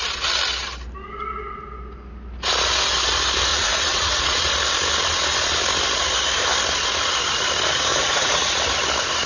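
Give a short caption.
Zeeksaw battery-powered mini chainsaw with a 6-inch bar cutting through a 5-inch-thick tree.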